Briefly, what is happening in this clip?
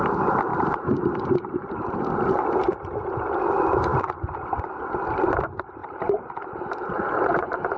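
Underwater sound picked up by a camera in shallow water.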